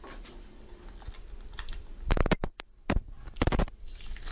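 Adhesive tape being peeled off in several short, crackling rips, the first about two seconds in and the last near the end.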